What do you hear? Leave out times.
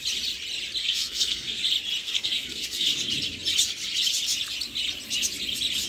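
Many birds chirping and chattering at once in a dense, continuous chorus of short high chirps.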